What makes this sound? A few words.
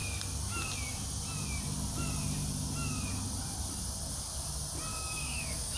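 bird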